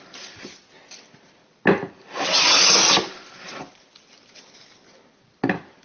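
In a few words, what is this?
hand plane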